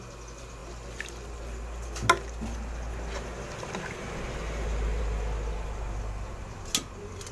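Thick mung bean stew with greens being stirred in a metal pot: wet sloshing and squelching that swells over the middle seconds, with sharp knocks of a utensil against the pot, one about two seconds in and another near the end.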